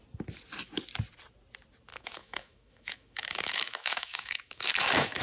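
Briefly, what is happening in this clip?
A few sharp clicks and light handling.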